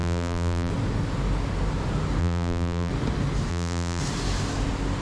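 Steady background rumble and hiss, with a brief rise in high hiss about three and a half seconds in.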